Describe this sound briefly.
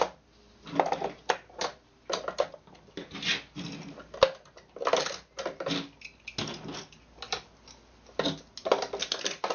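Hot Wheels die-cast toy cars being put into the hard plastic compartments of a Thomas the Tank Engine carry case.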